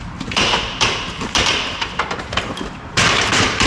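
Aluminium loading ramp clanking as it is handled and set down on the pavement: a few separate metallic knocks, then a louder quick run of clanks near the end.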